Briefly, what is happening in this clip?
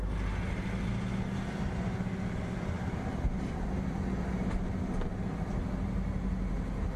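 Vehicle engine and road noise heard from inside the car's cabin while driving slowly: a steady low drone.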